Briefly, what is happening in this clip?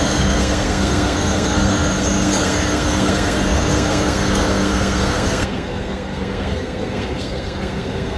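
Steady street traffic noise with a low, even engine hum underneath.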